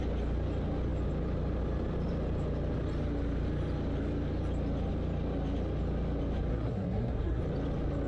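Dune buggy engine running steadily as the buggy drives over sand, loud and unbroken.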